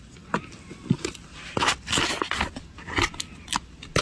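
Tweezers tapping and clicking against a clear plastic container while picking up small stickers: a string of sharp, separate clicks, thicker around the middle with a short rustle.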